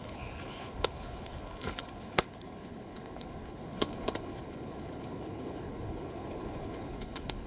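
Brittle ice cracking and clinking in sharp, separate snaps, about eight of them and mostly in the first half, the loudest about two seconds in, over a steady low rush.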